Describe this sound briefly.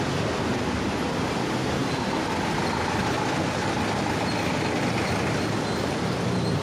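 Steady rush-hour road traffic noise from a busy city avenue.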